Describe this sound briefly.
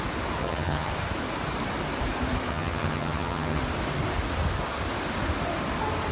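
Steady rush of flowing water from a stream or small waterfall, an even hiss that holds level throughout.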